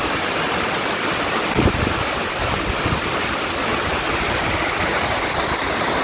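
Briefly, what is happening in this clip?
Mountain stream rushing over boulders, a steady wash of water, with wind buffeting the microphone now and then.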